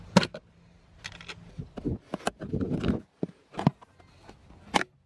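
Plastic trim covers over a pickup's seat-track bolts being popped up and handled: a handful of sharp plastic clicks and knocks, with a short rustle about two and a half seconds in.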